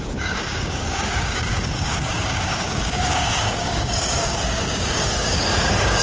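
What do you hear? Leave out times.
R160A-2 subway train with Alstom ONIX propulsion pulling into a station with a steady rumble.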